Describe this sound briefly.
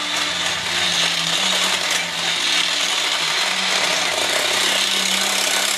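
Robot 2001 toy robot's small electric motor and plastic gears running steadily.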